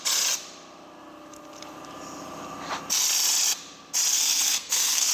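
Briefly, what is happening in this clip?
Compressed-air schutz gun with a screw-on bottle spraying textured bed-liner coating.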